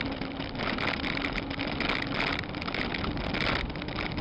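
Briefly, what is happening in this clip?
Wind rushing over the microphone of a bicycle coasting at speed.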